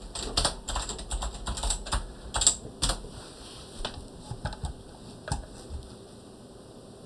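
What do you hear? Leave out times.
Typing on a computer keyboard.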